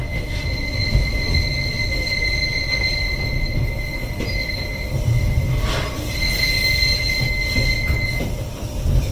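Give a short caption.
Queensland Rail EMU electric train running, heard from inside the carriage: a steady low rumble throughout.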